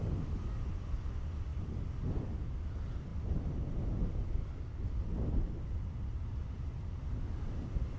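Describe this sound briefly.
Wind rushing over the microphone of a paramotor gliding with its engine out: a loud, steady low rumble of airflow with no motor running.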